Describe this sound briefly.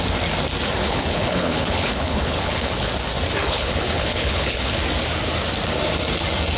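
Food sizzling over a charcoal fire, with scattered sharp pops and crackles.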